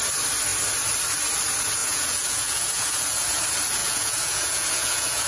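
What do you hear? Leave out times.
CNC plasma cutter torch hissing steadily as it cuts through sheet metal, the air-plasma arc running continuously.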